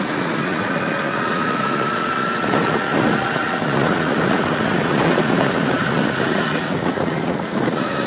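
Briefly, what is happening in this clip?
Yamaha PW50's small two-stroke single-cylinder engine running hard as the little dirt bike is ridden along.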